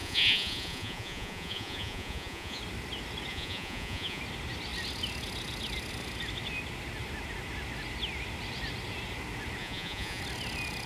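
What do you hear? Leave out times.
Many small birds chirping and twittering in the bush, with a few louder calls.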